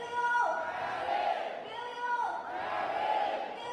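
Concert crowd shouting a chant in call and response with a singer, loud and rhythmic, over a repeating two-note tone that steps down in pitch about every two seconds.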